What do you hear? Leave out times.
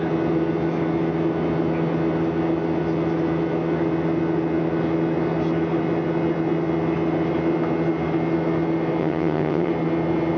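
Boeing 737-700 cabin noise in flight, heard from a window seat inside the cabin: the CFM56-7B turbofan engines and airflow make a steady, unchanging drone of low hum with a faint high whine over rushing air.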